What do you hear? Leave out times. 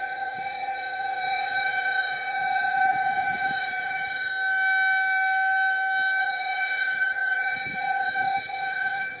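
Federal Signal 2001 single-tone electromechanical rotating siren sounding a steady tone during a test, held at one pitch. It grows louder and softer as the horn rotates.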